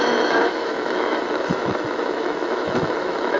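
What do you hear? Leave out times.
Static hiss from a Realistic DX-66 portable radio's speaker as its tuning knob is turned between stations. Whistling tones come and go in the static.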